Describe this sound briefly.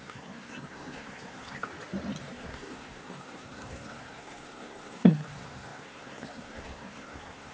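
Steady rush of flowing water.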